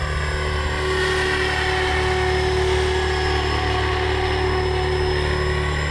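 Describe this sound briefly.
Electric RC helicopter in flight, a steady rotor and motor whine whose pitch slowly rises and falls. The pilot finds that it vibrates too much and suspects the main rotor blades need tracking.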